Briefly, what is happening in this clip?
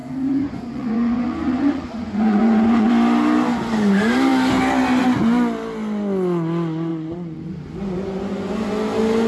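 Small hatchback rally cars passing one after another at racing pace, their engines revving hard. The pitch climbs and drops again and again with gear changes and lifts for the bends.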